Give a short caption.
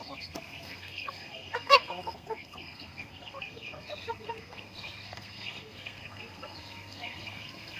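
Young chickens clucking and peeping continually while feeding.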